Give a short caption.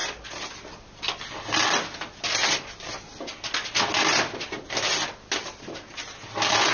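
Pages being ripped out of a book and torn in half, one after another.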